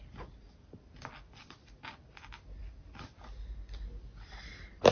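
Plastic pens and highlighter markers clicking and tapping against each other as they are handled and slotted into a fabric pencil case, with light rustling, and louder handling noise near the end.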